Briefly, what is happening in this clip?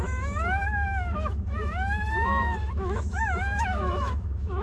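Newborn puppies crying: a run of about half a dozen high-pitched whimpering cries, each rising and falling, some overlapping, over a steady low hum.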